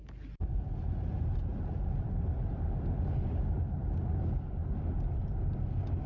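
Steady loud rumble of a car driving on a wet road, heard from inside the cabin; it starts abruptly about half a second in.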